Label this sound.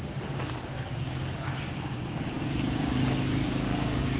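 engine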